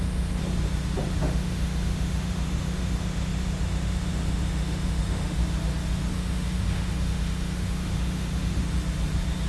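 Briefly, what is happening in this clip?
Room tone.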